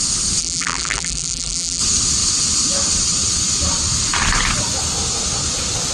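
Steady outdoor background of a high hiss over a low rumble, with two brief scratchy sounds about half a second in and again just past the middle. Near the end a red fox faintly starts eating from a food bowl.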